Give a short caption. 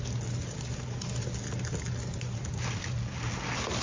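Horse sponges soaked in soapy water and laundry powder, squeezed and worked by gloved hands in a steel bowl: wet squishing with crackling lather and a few sharp clicks.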